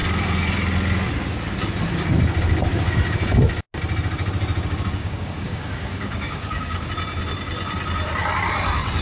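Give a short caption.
Auto-rickshaw (tuk-tuk) engine running as it drives along, heard from inside the open cab, with a steady low drone and road noise. The noise swells now and then as other vehicles pass close by.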